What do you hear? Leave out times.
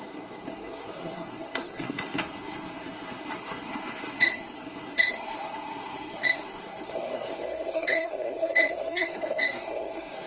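Electric treadmill running with a steady motor whine.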